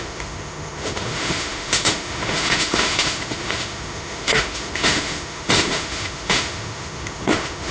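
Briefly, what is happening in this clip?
Machete chopping into a fallen log.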